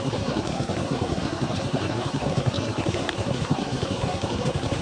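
Muddy water pouring steadily over a mud bank into a woven bamboo basket full of small fish, over a small engine running steadily at an even pace.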